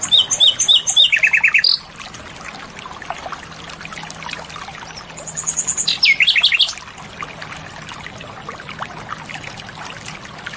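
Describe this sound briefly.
Common nightingale singing.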